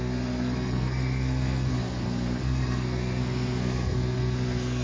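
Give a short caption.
Kubota KX018-4 mini excavator's small three-cylinder diesel engine running steadily under hydraulic load as the machine slews and tracks, its note shifting slightly a few times.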